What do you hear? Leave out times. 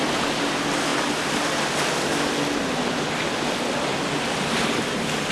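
Waves breaking and churning, with wind buffeting the microphone.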